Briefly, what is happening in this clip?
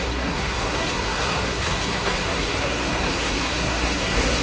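City street traffic: a steady low rumble of road noise, with a coach's engine running close by.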